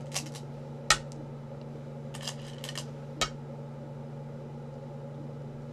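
Go stones clacking: a hand rummaging among the stones in the bowl and setting stones down on the wooden board, giving about half a dozen sharp clicks, the loudest about half a second in. A steady low hum runs underneath.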